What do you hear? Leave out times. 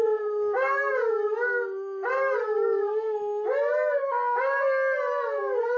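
Two Alaskan Malamutes howling together in long, wavering howls that overlap.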